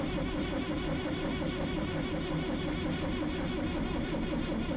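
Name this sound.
diesel engine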